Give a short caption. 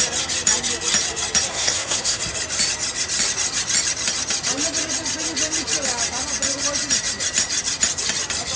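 Rapid, continuous rasping of a hand tool scraped over a steel blade, stroke after stroke.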